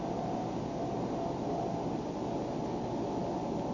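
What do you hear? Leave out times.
Lockheed L-1011 TriStar jet airliner taking off, its Rolls-Royce RB211 turbofans running at high power with a steady roar and a high whine.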